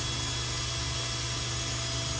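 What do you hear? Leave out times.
Cordless drill running steadily with a 1/4-inch twist drill bit dragged along a tile floor's grout line, a steady motor whine over the grinding of the bit tearing out the grout.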